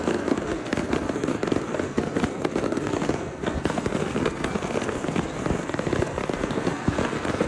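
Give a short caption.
A low steady drone.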